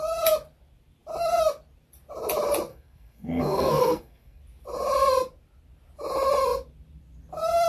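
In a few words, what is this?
dog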